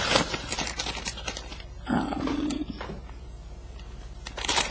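Plastic packaging crinkling and rustling as haul items are handled, with a short low vocal hum about two seconds in.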